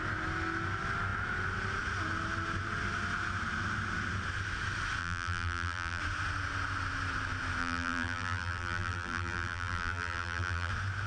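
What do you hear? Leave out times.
Sport motorcycle engine running hard at speed, its pitch rising and falling several times with throttle and gear changes, under a steady loud rush of wind over the bike-mounted microphone.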